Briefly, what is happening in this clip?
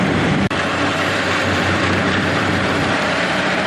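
Kubota DC70 combine harvester's diesel engine running steadily under load while the machine harvests and drives through soft mud, with a constant low hum.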